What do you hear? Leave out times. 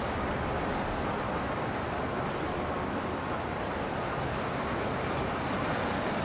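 Steady rushing noise of water and wind on the river, with a faint steady hum beneath it.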